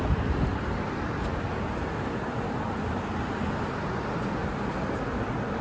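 Steady city traffic noise: cars passing on a wet street, an even hiss of tyres and engines, with a couple of low bumps about half a second in.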